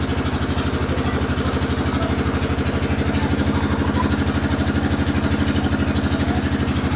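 Small engine idling steadily, a low, even throb.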